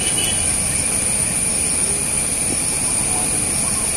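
Insects droning steadily at a high pitch over a low outdoor rumble, with one sharp click just after the start.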